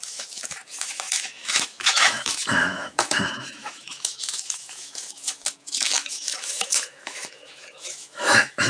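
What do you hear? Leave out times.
Topps Chrome trading cards and their foil pack wrappers being handled up close: card edges clicking and sliding against one another, with bursts of wrapper crinkling and tearing.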